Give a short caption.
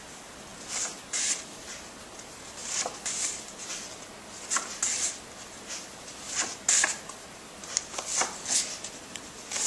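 A stack of paper flashcards being flipped through by hand, one card after another.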